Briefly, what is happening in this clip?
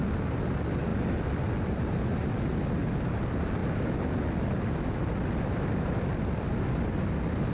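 Steady, loud drone of a Cessna 182R in flight: its 300 hp Continental IO-550-D six-cylinder engine and propeller blended with a rush of wind over a camera mounted outside the airframe, without change.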